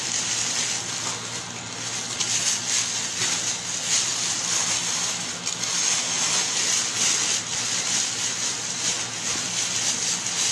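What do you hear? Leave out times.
Plastic wrap or a plastic bag crinkling and rustling continuously as hands wrap it around food and twist it closed.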